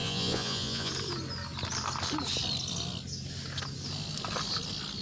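Birds chirping repeatedly in the background, with a few light clicks.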